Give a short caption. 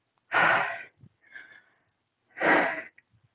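A woman breathing hard through kettlebell squats.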